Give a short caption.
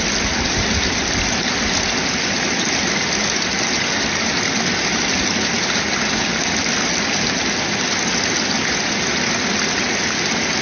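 Shallow stream running steadily over rocks, with the pool's overflow spout pouring into it. A few brief low thumps come through.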